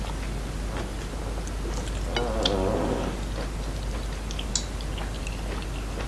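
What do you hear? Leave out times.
A person chewing food with scattered soft, wet mouth clicks.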